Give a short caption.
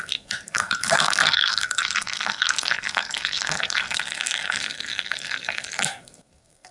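Americano poured into a glass coffee cup.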